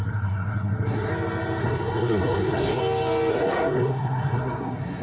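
Diesel locomotive horn sounding one long blast of several notes together, about three seconds long, starting about a second in, over the steady low throb of the locomotive's diesel engine as the train pulls away.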